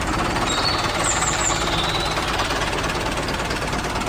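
Tractor engine running with a fast, steady knocking rattle.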